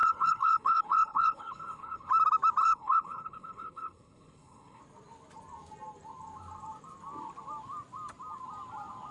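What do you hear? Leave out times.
Female zebra dove (perkutut) calling.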